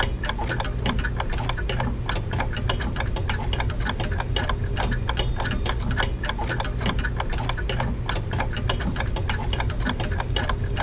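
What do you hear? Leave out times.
Rapid, dense ticking over a steady low hum.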